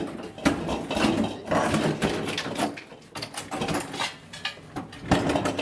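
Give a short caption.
Refrigerator being moved on a hand truck.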